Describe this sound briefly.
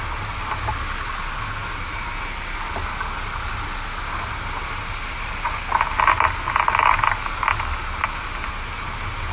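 Sharp clicks and knocks inside a submerged cod/crab pot, picked up by a camera in an underwater housing, over a faint steady hiss.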